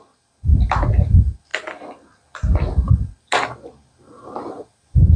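A bare hand kneading and squeezing thick rice-flour batter in a stainless steel bowl: three deep, wet pushes roughly a second or more apart, with a few light clicks in between.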